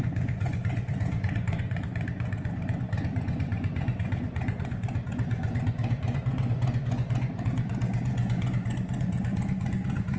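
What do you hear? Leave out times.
Harley-Davidson Sportster Seventy-Two's air-cooled V-twin engine idling steadily through chrome drag pipes with slash-cut tips.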